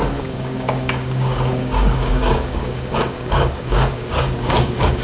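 Old wooden window sash being worked in its frame to break the paint holding it shut: irregular clicks, creaks and rubbing of wood, coming thicker in the second half, over a steady low hum.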